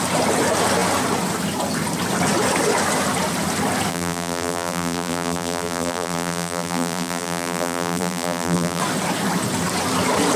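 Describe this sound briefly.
Gentle water trickling and lapping.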